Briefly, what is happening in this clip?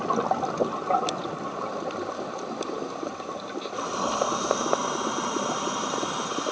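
Scuba regulator breathing underwater: slow breaths, each exhale a loud rush of bubbles and each inhale a high hiss, with a faint steady tone underneath.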